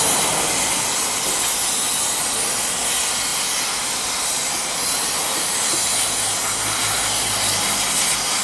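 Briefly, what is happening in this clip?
Aerosol brake cleaner spraying in a steady hiss onto a rear drum brake's shoes and backing plate, washing out the brake dust.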